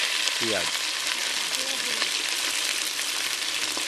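Sliced onions sizzling in hot oil in a metal pot: a steady frying hiss.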